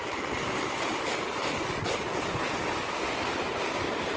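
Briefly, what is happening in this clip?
A sled sliding and scraping over icy, crusted snow, a steady rushing hiss mixed with wind on the microphone.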